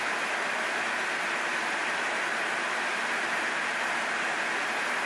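Steady rushing noise inside an airliner's flight deck in cruise flight.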